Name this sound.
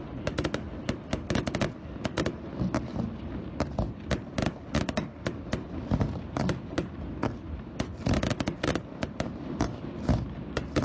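fireworks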